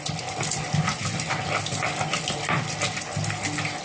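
Stone pestle crushing and grinding wet chilli, tomato and shallot in a stone mortar (ulekan and cobek): repeated wet scraping, squashing strokes, with one sharper knock of stone on stone about two-thirds of the way in.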